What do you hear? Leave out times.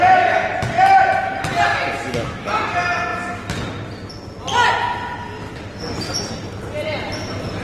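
Basketball game in a gymnasium: the ball bouncing on the hardwood floor amid footfalls, with raised voices of players, coaches and spectators calling out, unintelligible and echoing in the hall.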